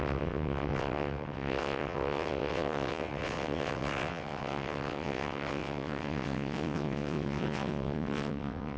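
Loud jet noise from an RAAF F-35A's single Pratt & Whitney F135 engine at high power as the fighter flies a display pass overhead: a heavy rush with repeated crackles. In the second half the tone sweeps down in pitch, and the noise eases slightly near the end.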